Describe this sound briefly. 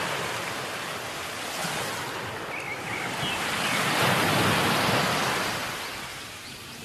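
Ocean surf breaking on the shore.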